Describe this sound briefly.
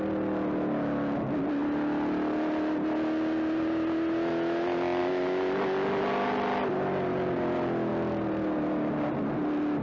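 Pro Stock late-model race car's V8 engine heard from inside the cockpit, droning at a steady low pitch under caution.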